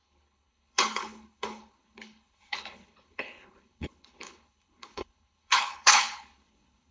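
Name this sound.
wooden bowl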